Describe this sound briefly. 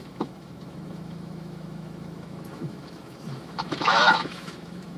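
Off-road vehicle's engine running at trail-crawling speed, heard from inside the cab as a steady low drone, with occasional sharp knocks and rattles from the rough trail.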